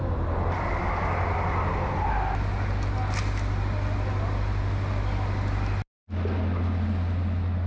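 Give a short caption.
Fish-market background noise: a steady low machine hum with scattered knocks and clatter and some distant voices.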